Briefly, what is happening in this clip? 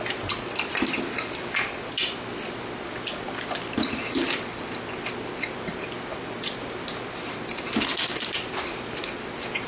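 A person chewing and eating McDonald's double cheeseburgers: scattered short clicks and rustles.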